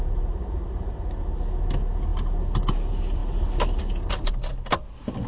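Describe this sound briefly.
Car engine idling with a steady low rumble, heard from inside the cabin of the stationary car.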